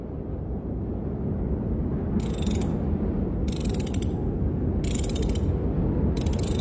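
A low rumbling ambience swells in, with four short bursts of rapid high clicking, evenly spaced about a second and a half apart.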